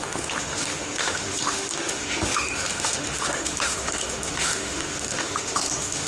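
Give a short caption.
Cubed beef being mixed by hand into a thick yogurt marinade in a steel pan: wet squelches and irregular small clicks, over a faint steady hum.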